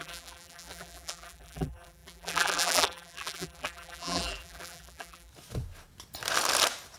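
A deck of cards being shuffled by hand: two bursts of riffling, about two and a half seconds in and again about six and a half seconds in, with a few soft knocks from handling the deck.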